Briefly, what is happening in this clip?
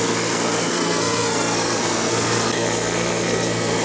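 Motorboat running at speed: a steady engine drone with rushing water spray and wind.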